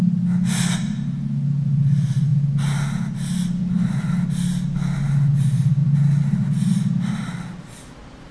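A woman breathing in short, uneven gasps and sighs, about a dozen breaths, over a low steady hum that fades out about seven and a half seconds in.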